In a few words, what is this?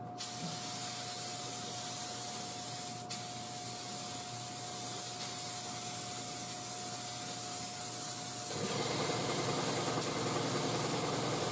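spray gun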